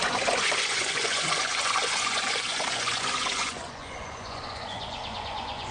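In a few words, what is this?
pouring water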